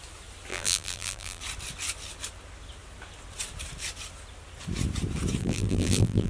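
Rasping, scraping strokes as a thin wild vine strand is stripped and scraped by hand, coming in quick runs of several strokes a second. A louder, steadier rubbing of the vine starts about four and a half seconds in.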